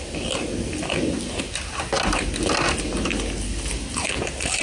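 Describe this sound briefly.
A goat chewing raw carrot sticks: a quick, irregular run of crisp crunches as its teeth break the carrot.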